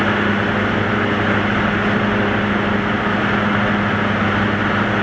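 Single-engine light aircraft's piston engine and propeller running steadily in flight, heard from inside the cockpit as an even hum with a constant low tone.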